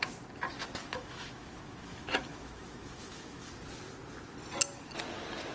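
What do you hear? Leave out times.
Steel hand tools clinking and clanking against a steel bar clamped in a bench vise.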